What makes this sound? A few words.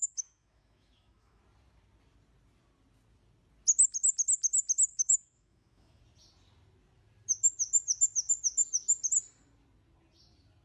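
flowerpecker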